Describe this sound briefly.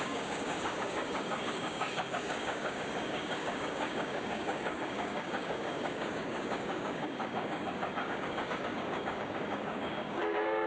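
NSWGR D59 class steam locomotive 5917 running with its train, a loud steady rush of noise.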